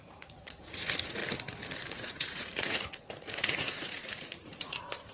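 Clear plastic sleeve around a laptop crinkling on and off as the laptop is lifted and turned in the hand.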